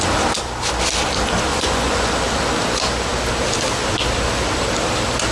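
A small dog gnawing a chew bone: faint, irregular sharp clicks of teeth on the bone, the loudest a little past two and a half seconds in.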